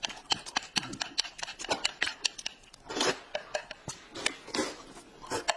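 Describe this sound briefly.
Close-miked eating sounds.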